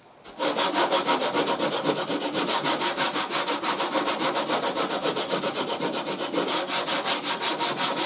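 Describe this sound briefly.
Hand sanding hardened body filler with 36-grit paper on a small sanding block.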